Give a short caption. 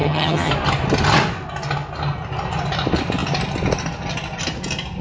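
A vintage car engine runs at low speed as the car drives slowly past.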